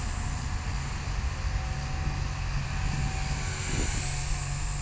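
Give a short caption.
Blade 180 CFX micro RC helicopter flying overhead, its electric motor and rotor giving a thin whine that comes and goes over a steady low rumble of wind on the microphone.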